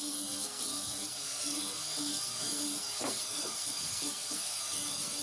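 A 5-inch electric angle grinder running steadily as it smooths the cut edges of steel.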